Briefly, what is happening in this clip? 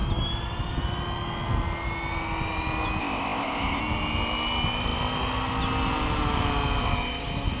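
Align T-Rex 550E electric RC helicopter's Kontronik Pyro motor and rotor head spooling up.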